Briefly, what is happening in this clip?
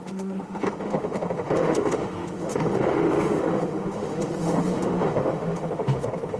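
Onboard sound of a stopped Toyota TS040 Hybrid Le Mans prototype: a low steady hum with scattered clicks.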